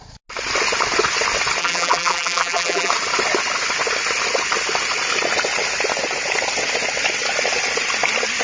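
Water gushing from the mouth of a large irrigation pipe and splashing onto the wet ground: a steady, loud rushing and splashing that starts suddenly under half a second in.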